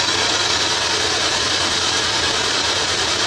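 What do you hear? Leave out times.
Ghost box (spirit box) radio giving a steady, loud hiss of static with a constant low hum underneath.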